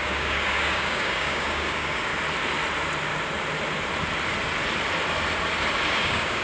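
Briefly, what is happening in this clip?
Steady rain hiss.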